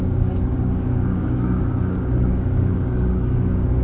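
An engine idling: a steady low rumble with an even pulse a few times a second.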